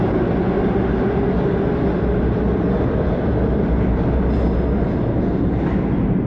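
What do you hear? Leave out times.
R143 subway train departing and receding down the tunnel.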